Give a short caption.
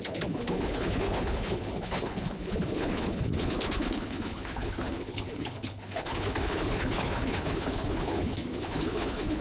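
Young racing pigeons cooing continuously inside a small loft, with occasional short sharp flutters of wings.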